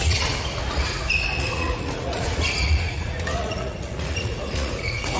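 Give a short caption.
Badminton rally on a wooden sports-hall court: players' shoes thud and squeak on the floor as they move, with the sharp crack of rackets striking the shuttlecock every so often.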